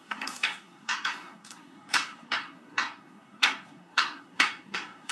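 Hockey stick blade knocking a ball along a hard basement floor as it is stickhandled: a run of sharp clacks, about three a second.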